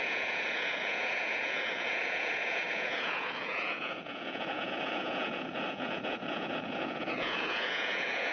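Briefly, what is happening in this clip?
Gas-fired soldering iron's burner hissing steadily while a zinc seam is soldered.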